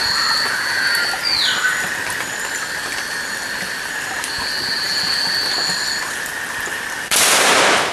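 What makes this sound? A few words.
gunshot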